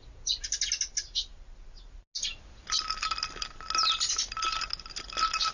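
Birds chirping in short high bursts, joined about halfway through by a held, ringing chime-like tone.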